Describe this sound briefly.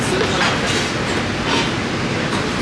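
Cardboard pizza boxes being folded by hand.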